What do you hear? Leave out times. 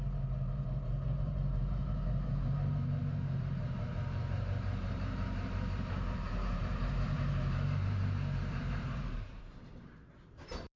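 6.6 L LB7 Duramax V8 turbo-diesel in a lifted Chevy squarebody pickup, running at low speed as the truck reverses into the shop.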